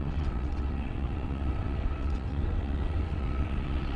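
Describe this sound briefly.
Ryanair Boeing 737-800's CFM56-7B turbofan engines at takeoff thrust: a steady low rumble as the jet rolls down the runway, lifts off and climbs away.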